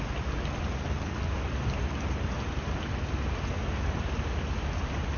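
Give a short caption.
Steady rain falling on a sailboat's deck and the dinghy hanging off its stern, an even hiss of drops with a low rumble underneath.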